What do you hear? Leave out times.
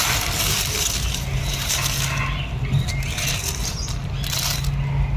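Three-pronged hand cultivator scraping through loose soil, with dry leaves crunching and rustling as potatoes are dug out by hand.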